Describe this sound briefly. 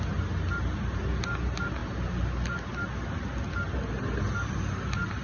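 Nokia 6680 keypad tones: about nine short, high beeps at uneven intervals, each one a key or joystick press while scrolling through the phone's menus, some with a light click of the key.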